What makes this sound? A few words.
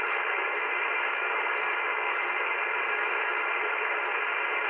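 radio receiver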